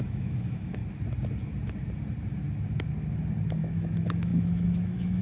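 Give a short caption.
Low, steady rumble of a motor vehicle engine running, its pitch drifting slightly.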